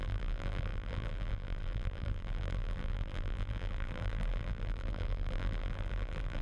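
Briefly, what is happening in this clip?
Steady rush of wind and road noise from a motorcycle cruising at highway speed on wet pavement, with a constant low rumble of wind buffeting the microphone and the engine running underneath.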